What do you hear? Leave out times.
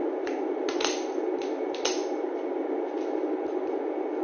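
Fingers peeling and cracking cooked shellfish shells: a few sharp crackles and clicks.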